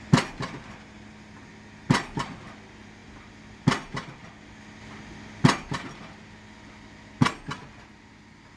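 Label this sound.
pile driver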